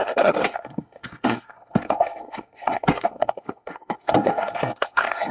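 Cardboard box of a 2013 Absolute football card pack being torn open by gloved hands, with a run of irregular crackles and rustles from the packaging and cards being handled.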